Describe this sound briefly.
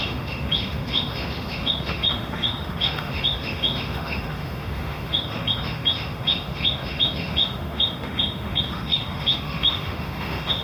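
A bird chirping over and over.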